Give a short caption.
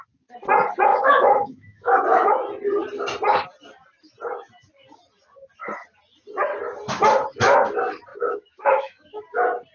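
A dog barking in short, repeated bursts, mixed with children's voices, picked up over a video call's open microphones.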